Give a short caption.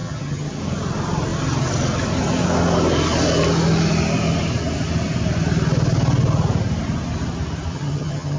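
Road traffic passing.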